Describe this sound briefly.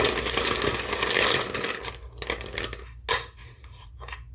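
Rune pieces being mixed by hand.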